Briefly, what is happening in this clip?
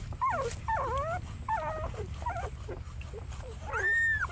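Nursing puppies whimpering and squeaking.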